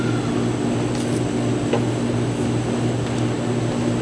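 A steady low mechanical hum, with a faint rustle about a second in and a light tick about two seconds in.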